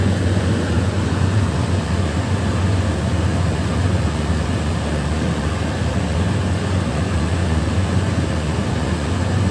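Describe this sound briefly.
A steady low machine hum with a constant hiss over it, like a fan or air-conditioning unit running.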